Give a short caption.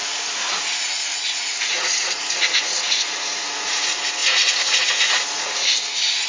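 Pressure washer blasting soap off a van's bodywork: a loud, steady hiss of the water jet over a steady hum from the machine.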